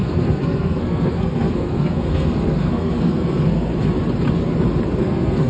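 Life Fitness treadmill running under a walker or jogger: a steady low rumble of motor and belt.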